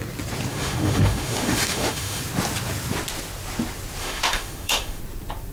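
A hand handling a retro portable radio: soft knocks and a low thud about a second in, then two sharp clicks near the end as the hand works the controls on top of the radio.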